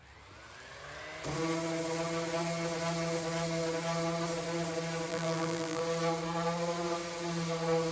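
Corded random orbital sander with 60-grit paper spinning up, its pitch rising for about a second and a half. It then runs steadily and louder as it works against a fiberglass boat hull, sanding at old epoxy paint and gelcoat.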